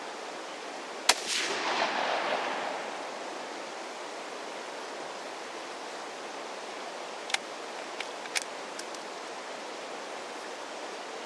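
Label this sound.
rifle shot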